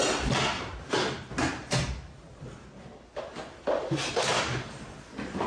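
Irregular knocks and clacks of a mini-stick hockey scrum: short plastic sticks, the ball and bodies banging against the floor, wall and net. The knocks come quickly at first, pause briefly in the middle, then return in a short flurry.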